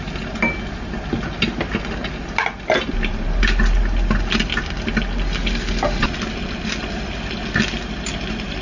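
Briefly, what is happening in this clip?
Kitchen cooking sounds: oil sizzling as eggs fry in a pan.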